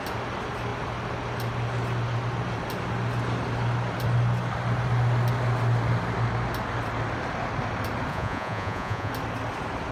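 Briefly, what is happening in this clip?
Garbage truck's diesel engine running amid passing-car traffic noise.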